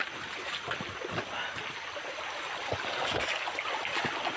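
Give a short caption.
Shallow rocky stream flowing steadily.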